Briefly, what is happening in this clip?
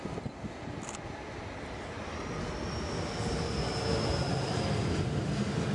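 JR West suburban electric train approaching and running past close by.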